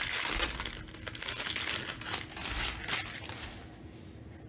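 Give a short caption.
A 2020-21 Panini Recon basketball card pack's wrapper being torn open and crinkled in the hands, with crackling in bursts.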